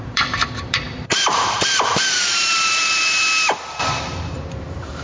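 A few sharp clicks, then a cordless electric ratchet's motor whining steadily for about two and a half seconds as it spins out a 5mm hex-head bolt. The pitch drifts slightly lower and the whine cuts off abruptly.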